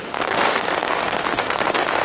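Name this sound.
rain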